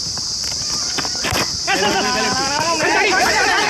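A single sharp crack of a cricket bat striking a weighted tennis ball, about one and a half seconds in, followed by players shouting across the field.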